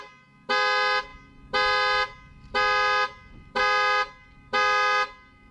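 2010 Chevrolet Impala's two-note horn blasting in its alarm pattern: six half-second honks, one a second, evenly spaced. The alarm is going off by itself with nobody pressing the panic button, which the owner suspects is a faulty sensor.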